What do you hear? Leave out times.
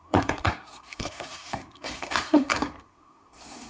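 Small plastic toy parts being handled and unpacked: irregular clicks and taps.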